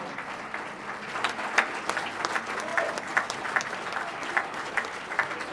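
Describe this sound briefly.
Audience applauding: many hands clapping at once in a dense, steady patter, with a few voices among it.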